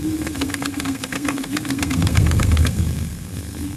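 A quick, irregular run of sharp clicks, about eight a second, starting about half a second in and stopping about three seconds in, over a steady low humming tone that wavers slightly in pitch.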